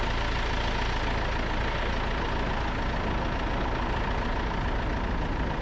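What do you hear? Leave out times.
Fire truck's diesel engine running steadily, a deep continuous drone with a thin, steady high whine over it.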